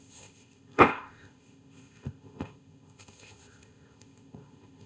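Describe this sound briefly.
A deck of thin, paper-like tarot cards being shuffled by hand, a quick run of soft flicks and slaps.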